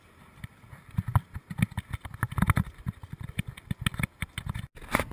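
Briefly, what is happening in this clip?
Handling noise on a body-worn action camera.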